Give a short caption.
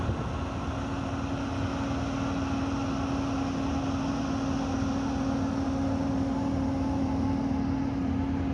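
Wirtgen W 100 H cold milling machine at work, its diesel engine running steadily under load as the cutting drum mills the asphalt road surface.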